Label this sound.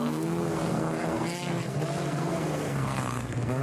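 race car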